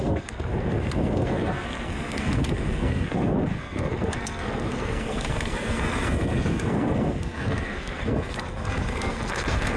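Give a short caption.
Wind buffeting the camera's microphone while a Specialized Turbo Levo electric mountain bike rolls fast down a dirt singletrack. Tyre noise on the dirt is broken by frequent short clicks and rattles from the bike over bumps.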